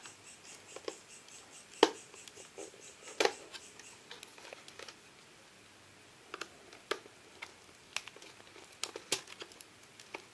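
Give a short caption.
Irregular light plastic clicks and taps as a small flat-blade screwdriver pries at the latches of an HP 1000 laptop's stiff keyboard and fingers press on the keys.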